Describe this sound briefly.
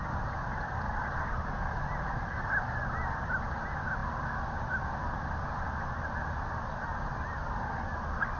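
A huge flock of migrating snow geese and sandhill cranes calling in flight: a dense, unbroken chorus of many overlapping calls, over a low steady rumble.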